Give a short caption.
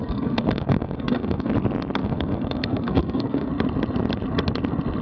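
Wind and road noise on a bicycle-mounted camera's microphone while riding at speed, a steady rumble with frequent small rattling clicks.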